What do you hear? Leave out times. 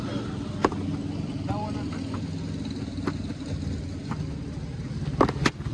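Steady low drone of an engine running at idle, with snatches of voices and a few sharp knocks over it.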